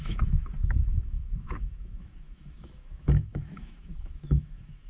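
Knocks and bumps on the plastic hull of a pedal boat as someone shifts their weight and leans over the side, with two louder thumps about a second apart late on.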